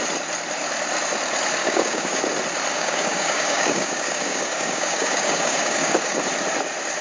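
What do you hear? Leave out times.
1937 Sunshine Auto-Harvester running steadily while harvesting wheat: its engine and the rattle of its cutting and threshing machinery.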